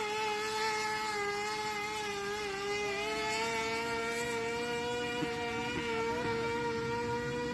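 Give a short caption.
Motorcycle-engined mini modified garden tractors at high revs under load while pulling a sled.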